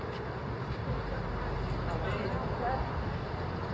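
Street ambience: a steady rumble of passing traffic mixed with the indistinct chatter of several people close by.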